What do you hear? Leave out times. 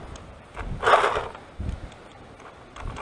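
Paintball markers firing.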